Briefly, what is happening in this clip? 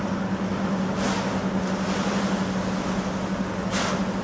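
Steady machinery hum with one strong low tone as the Niederfinow ship lift lowers its steel gate, with water churning underneath.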